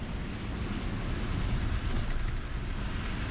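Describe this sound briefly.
Road and traffic noise heard while cycling.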